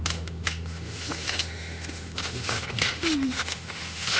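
A sheet of lined notebook paper being folded in half and creased by hand: crisp rustling and crinkling with a string of sharp little taps, and a louder swish near the end as the hand sweeps along the fold.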